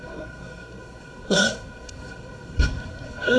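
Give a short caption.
A man laughing in short stifled bursts.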